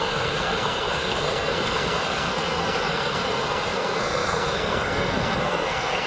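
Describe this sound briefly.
Dustless blasting nozzle firing a steady, unbroken, loud stream of water and crushed glass against a painted brick wall, stripping cement-backed masonry paint down to the brick.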